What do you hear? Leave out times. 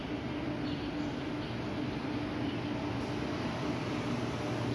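KTX-Sancheon high-speed train rolling slowly along the platform as it pulls in, with a continuous rumble and a steady low hum.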